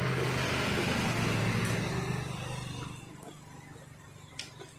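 A motor vehicle's engine running steadily, then fading away about two and a half seconds in. A sharp click comes near the start and a couple of small clicks near the end.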